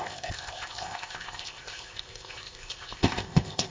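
Water dripping and trickling as wet tumbled rocks are handled in a plastic bucket among plastic spacers. Near the end come three sharp clacks of stone on stone, the first the loudest.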